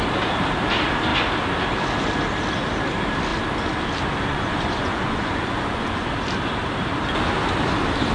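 A Class 66 diesel locomotive and its train running slowly round a curve, heard as a steady low rumble. There are a couple of brief high squeaks about a second in.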